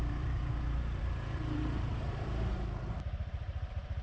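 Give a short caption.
Honda motor scooter running along a road, with wind rumbling on the rear-mounted action camera's microphone.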